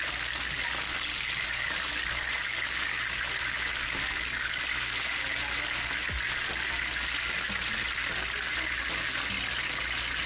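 Seasoned mahi-mahi pieces frying in hot oil, a steady sizzle that keeps an even level throughout.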